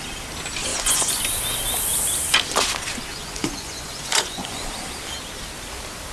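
A feeder rod being cast: a high swishing whoosh of the rod and line running off the spinning reel, followed by two sharp clicks about a second and a half apart.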